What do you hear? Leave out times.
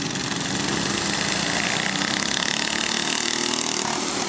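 Small go-kart engines running at race pace, several karts at once, their pitch rising and falling as they brake and accelerate around the track.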